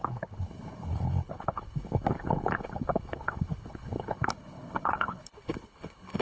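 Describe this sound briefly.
Underwater sound through a camera housing: muffled knocks, clicks and gurgling bubbles as a freediver handles and loads a roller speargun, pulling its rubber bands.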